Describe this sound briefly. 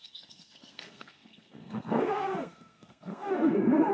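Zipper on a fabric chainsaw carry bag being pulled shut in two strokes.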